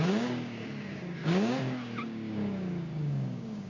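Car engine revved twice, about a second and a half apart, each rev climbing quickly and then sinking slowly back toward idle. The revving comes from the driver of a lowered coupe stuck with its wheels off the ground, trying to drive it free while people push.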